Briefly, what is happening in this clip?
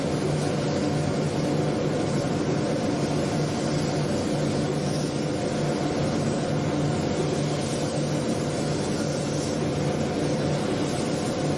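Steady drone of a spray-painting workshop's dust-extraction ventilation: a constant machine hum with an even hiss over it.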